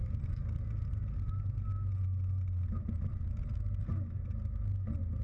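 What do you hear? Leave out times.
CFMoto Gladiator X8 ATV's V-twin engine idling.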